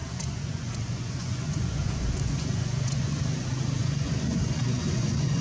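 A vehicle engine's steady low hum that grows louder about halfway through, with a few faint ticks.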